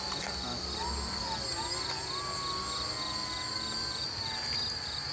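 Steady high-pitched trill of crickets, pulsing evenly and quickly, with the faint whine of a radio-controlled model airplane's motor that wavers up and down in pitch as the plane flies.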